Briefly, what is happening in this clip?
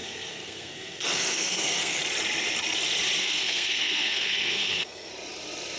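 Taigen Panther 1/16 RC tank driving: the simulated engine sound from its onboard speaker, over the whir of its metal gearboxes and the running of its metal tracks.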